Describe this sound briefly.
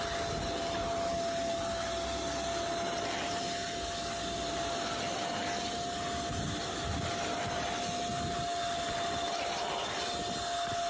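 A metal floor squeegee scraped in separate strokes across a soaked shag rug, pushing off foamy water.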